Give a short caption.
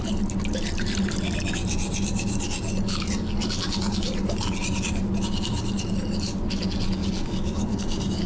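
Bathroom sink sounds.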